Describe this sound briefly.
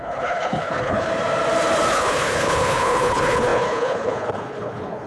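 Ferrari Formula One car's high-revving engine passing by.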